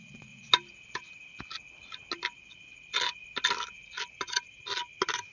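Steady, high-pitched insect chirring, typical of crickets, crossed by about a dozen short, irregular scraping strokes.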